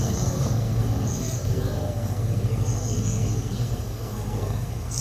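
Honey bees buzzing in flight around the hive entrance, a low fluttering hum that slowly grows fainter. Faint short bird chirps come through a few times.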